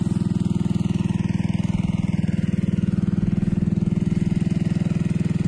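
Small engine of the pump draining the pond, running steadily with a rapid, even chug.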